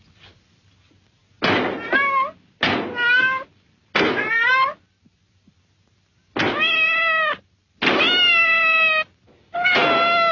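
A cat meowing over and over: about eight drawn-out meows, some bending up in pitch at the end.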